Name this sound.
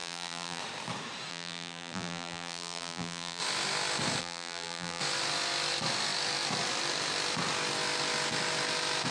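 basketball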